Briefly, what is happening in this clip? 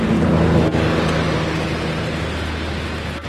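Steady rushing of a waterfall.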